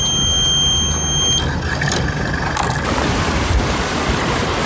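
A sailboat's engine-panel alarm buzzer gives a high steady beep for about a second and a half as the ignition key is turned, then cuts off. A steady low rumble of the boat's diesel engine running continues underneath.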